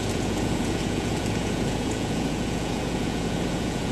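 Volkswagen T25 Transporter engine idling steadily after a cold start, a low, even rumble that grows slightly louder right at the start.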